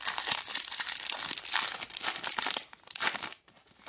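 Foil Topps Platinum trading-card pack being torn open and crinkled by hand, a dense crackling rustle that dies down about three and a half seconds in.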